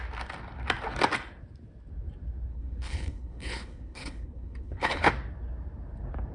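Plastic zip ties rattling and clicking as they are handled and pulled from their box, with several short zipping rasps as ties are drawn through their ratchet locking heads. A faint steady low hum runs underneath.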